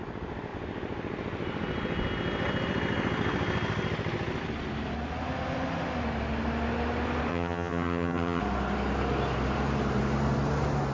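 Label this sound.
truck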